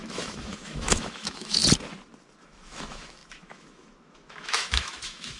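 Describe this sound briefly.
Footsteps through forest undergrowth: boots crunching on twigs and dry brush, with branches brushing past.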